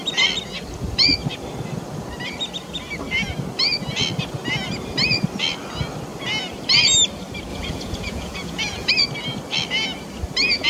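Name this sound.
bird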